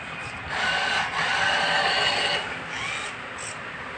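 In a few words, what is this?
gear motor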